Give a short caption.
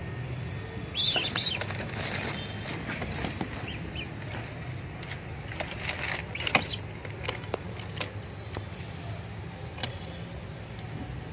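Domestic pigeons flapping and shifting about, making irregular wing rustles and light taps.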